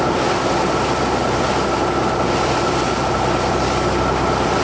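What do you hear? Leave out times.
A boat's engine running steadily underway, with a constant high whine over the wash of sea water and wind.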